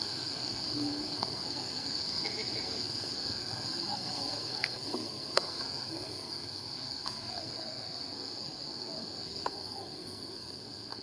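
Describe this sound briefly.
Steady high-pitched drone of a forest insect chorus, with a few faint scattered clicks.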